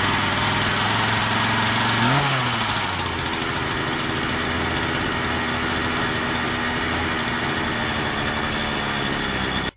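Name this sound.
chainsaw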